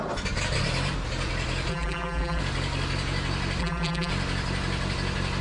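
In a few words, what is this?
tractor engine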